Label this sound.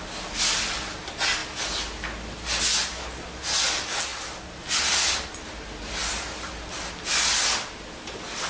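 accordion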